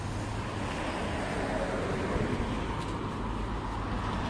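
Steady outdoor street noise: a low traffic rumble with a constant low hum underneath.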